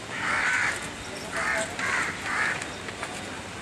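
Four harsh animal calls: a longer one about half a second in, then three short ones in quick succession.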